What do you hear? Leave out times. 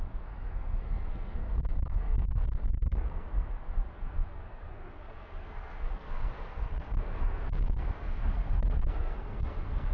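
Boeing 787-8 Dreamliner's jet engines at takeoff power, a loud, deep, steady rumble with wind on the microphone.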